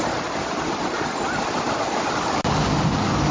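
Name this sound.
traffic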